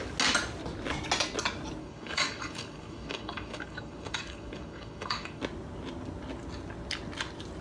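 Metal forks and spoons clinking and scraping against ceramic plates. There are two sharp clinks at the start, then scattered lighter taps.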